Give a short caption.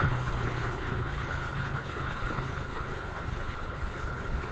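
Suzuki Raider 150 motorcycle's single-cylinder four-stroke engine running while riding in traffic.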